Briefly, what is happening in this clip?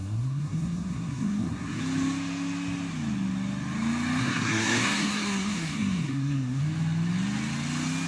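Ford F-150 pickup engine through a Flowmaster dual turndown exhaust, revved up and down several times.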